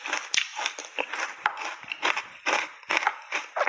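Crunchy frozen matcha-tea ice being chewed, a rapid uneven run of crisp crunches about four a second.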